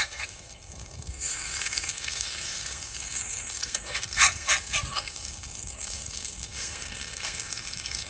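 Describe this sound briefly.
Eggs sizzling in a frying pan on campfire embers, with a metal spatula scraping and tapping the pan now and then as the eggs are broken up and turned.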